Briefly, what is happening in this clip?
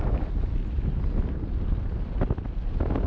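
Heavy wind buffeting on a helmet-mounted GoPro's microphone during a fast mountain-bike descent, over the rush of tyres on loose dirt and gravel.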